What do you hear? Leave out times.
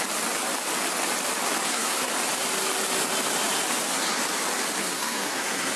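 Heavy monsoon rain pouring steadily onto a flooded street, a dense, even hiss.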